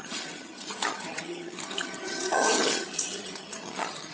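Metal cooking utensils clinking against a metal pan in a series of sharp knocks. The loudest clatter comes about two seconds in and rings briefly.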